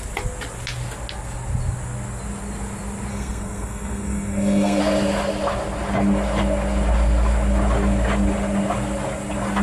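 Whirlpool FL 5065 front-loading washing machine on its softener rinse. A few clicks come in the first second or so. About halfway through, the drum motor starts with a steady hum, and the laundry tumbles and sloshes in the rinse water.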